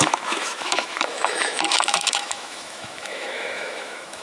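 Footsteps on a dry forest floor: irregular sharp crunches and twig snaps for about two and a half seconds, then quiet.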